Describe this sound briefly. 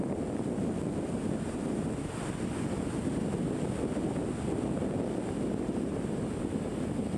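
Ocean surf washing up a sandy beach, a steady rush, with wind buffeting the microphone.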